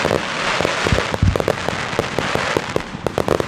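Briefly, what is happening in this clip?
Fireworks display: a near-continuous barrage of bangs and crackle from bursting shells.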